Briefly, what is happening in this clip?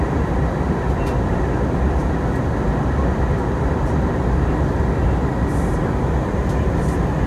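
Steady in-flight cabin noise of an Airbus A320 heard from a window seat: a constant rush of engines and airflow, heaviest in the low end. There are a few faint clicks.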